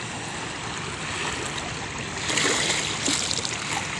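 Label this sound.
river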